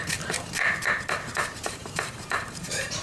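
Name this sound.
knife chopping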